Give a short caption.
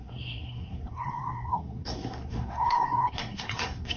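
Small clicks and crinkles of a Kinder Joy egg's foil lid and plastic capsule being handled.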